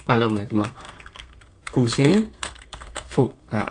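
Computer keyboard typing, the keystrokes coming in quick irregular runs, with a voice speaking three short phrases over it.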